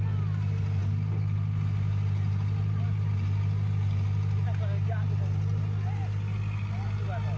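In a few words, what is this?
excavator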